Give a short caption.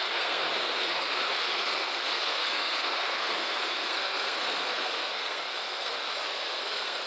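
Sea waves washing against a rocky shore and tide pool: a steady rush of water.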